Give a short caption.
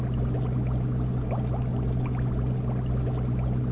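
Fish-tank ambience: a steady low hum with constant fine bubbling and trickling water.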